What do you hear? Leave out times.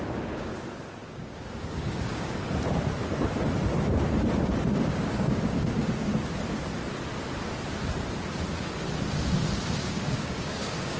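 Heavy rain falling steadily, with thunder rolling through it.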